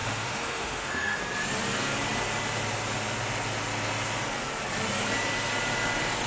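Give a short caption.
Komatsu tracked machine's diesel engine running, heard from the cab, with a steady high whine over the low engine hum.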